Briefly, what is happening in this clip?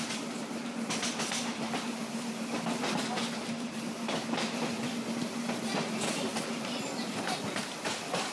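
Passenger railcar running at speed, heard from on board: wheels clicking and knocking over the rail joints over a steady rumble.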